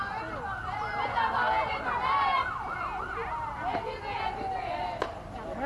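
A siren sweeping up and down about three times a second, over the voices of people talking nearby; a single sharp crack comes about five seconds in.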